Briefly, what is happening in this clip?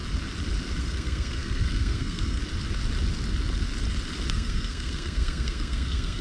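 Steak sizzling steadily in a seasoned cast iron skillet.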